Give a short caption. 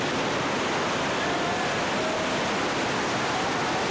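Steady, loud rushing of floodwater surging through a bridge's arches, with faint scattered shouts from a crowd.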